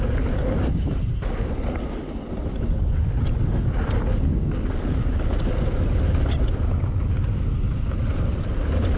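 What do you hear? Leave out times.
Wind buffeting the rider's camera microphone on a fast mountain bike descent, mixed with the tyres and bike rattling over a dirt trail.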